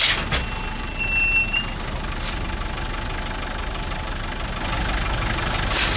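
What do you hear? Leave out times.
Low, steady rumble of a vehicle engine idling.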